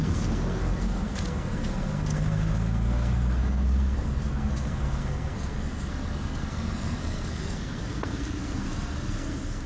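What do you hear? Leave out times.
Road traffic.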